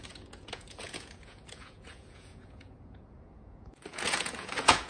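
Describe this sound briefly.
Plastic grocery bags and crinkly snack packets rustling and crackling in irregular bursts as they are handled and packed into a plastic basket.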